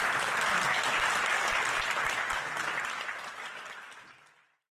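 Audience applauding, a dense patter of many hands clapping that fades away from about three seconds in until it is gone.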